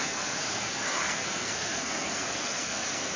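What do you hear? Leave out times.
Heavy rain falling steadily on trees and foliage: an even, unbroken hiss.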